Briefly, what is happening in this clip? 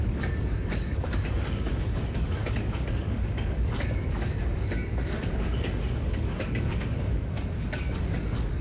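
Freight train rolling past: a steady low rumble with rapid, irregular clicking of wheels over the rail joints.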